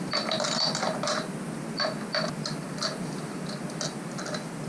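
Irregular light metallic clicks and clinks of a Torx bit driver and small metal parts being handled at a hub-motor wheel while the disc brake rotor is swapped over, some with a short ring. They come thick in the first second and a half, then a few scattered ones up to about four and a half seconds in.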